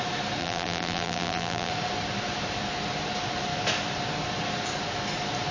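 Steady machine hum with a rush of air and a thin steady whine, unchanging throughout.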